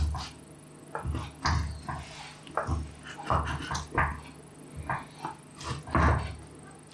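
Spatula edge chopping down through an omelette and knocking on the bottom of the frying pan: a string of irregular dull thunks, the loudest about five and a half seconds in.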